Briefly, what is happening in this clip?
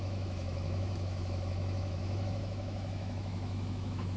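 Diesel engines of a JCB 3DX backhoe loader and a Swaraj 744 XT tractor running steadily, a low drone throughout.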